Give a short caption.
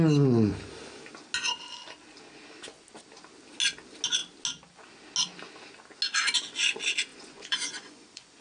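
Fork and knife clinking and tapping on a plate in scattered clicks while someone eats.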